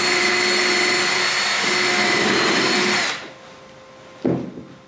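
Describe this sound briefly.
Cordless drill with a long bit boring angled holes through the wooden arch strips into a wood block, in four runs of steady whine.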